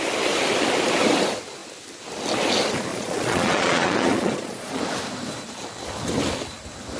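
A large tarpaulin dragged and swept across grass, a rushing rustle that comes in several pulls with a short lull about one and a half seconds in.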